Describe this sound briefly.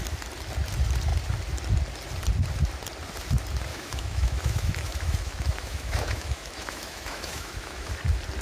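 Light rain falling steadily, with scattered individual drops ticking.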